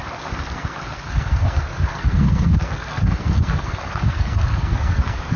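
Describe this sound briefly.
A shallow river running steadily over stones.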